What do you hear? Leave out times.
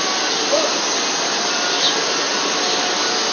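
Steady distant city ambience, an even hiss and hum of far-off traffic and activity.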